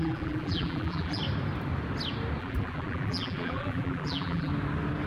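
A songbird repeating a short, high, downward-sweeping chirp about once a second, over a steady low hum.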